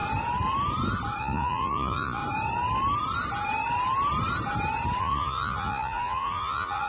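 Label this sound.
siren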